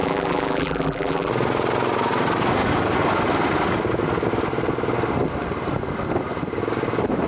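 Motorcycle engine running steadily at low speed, an even low hum with a brief dip about half a second in.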